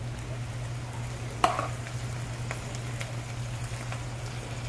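Garlic butter sauce sizzling softly in a pan of boiled crawfish and shrimp as it is ladled over them, with a sharp tap of the ladle against the pan about one and a half seconds in and a few lighter ticks after.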